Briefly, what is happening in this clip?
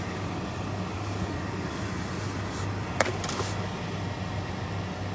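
A steady low mechanical hum over constant background noise.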